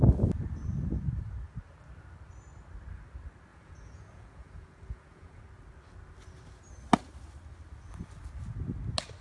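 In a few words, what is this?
catcher's mitt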